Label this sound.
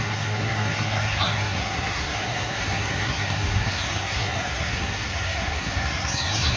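outdoor ambience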